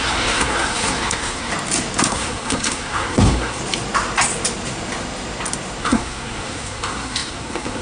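Scattered small clicks and taps from a smartphone's display and metal frame being pressed and handled on a silicone repair mat, with one louder knock about three and a half seconds in.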